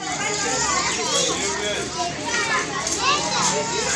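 Several voices talking and calling out over one another, many of them high-pitched children's voices.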